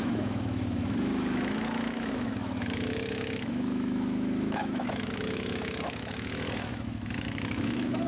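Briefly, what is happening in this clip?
ATV engine running as the quad climbs a rough dirt trail, its pitch rising and falling with the throttle, with a few knocks and clatter from the machine over rocks.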